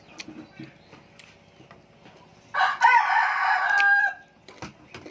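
A rooster crowing once, about two and a half seconds in, lasting about a second and a half.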